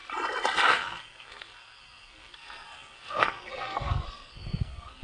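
Shallow muddy pond water splashing and sloshing in short bursts as a person wades and plunges a net fish trap into it, followed by a run of dull low thumps in the second half.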